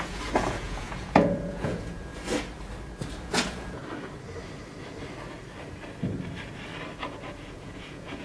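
Sharp clicks and knocks of a steel sword blade and wooden boards being handled on a workbench, the loudest about a second in. Lighter taps and scratching follow as the wood is marked out.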